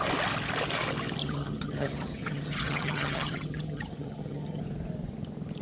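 Water splashing and sloshing as people wade chest-deep through a river, loudest about a second in and again around three seconds. A steady low hum runs underneath.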